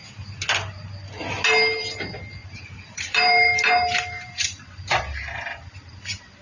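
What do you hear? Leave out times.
Footsteps and light clicks.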